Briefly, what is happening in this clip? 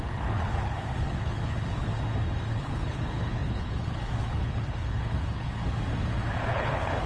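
Honda 400X's parallel-twin engine running steadily while riding at road speed, with wind and road noise. A few brief rushes of noise rise over it.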